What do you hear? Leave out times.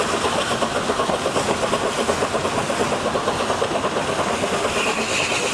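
BR Standard Class 8 4-6-2 steam locomotive No. 71000 under way, heard from its footplate: a steady running noise of the engine and wheels on the rails, with a dense rapid rhythm.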